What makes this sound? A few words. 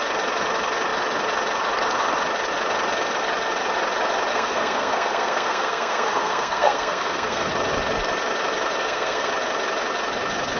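jet engine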